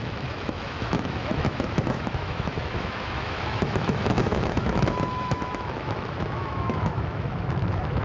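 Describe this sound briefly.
Aerial fireworks shells bursting in quick succession.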